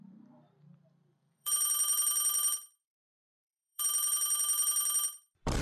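Mobile phone ringing with a bell-style telephone ringtone: two trilling rings about a second long, with a pause between them. Near the end comes a loud, brief rushing noise.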